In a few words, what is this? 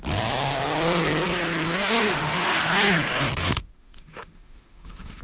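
zipper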